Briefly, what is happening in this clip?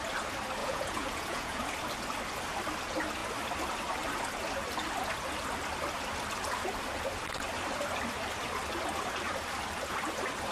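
Mountain stream running over rocks and a small rapid, a steady rush of water.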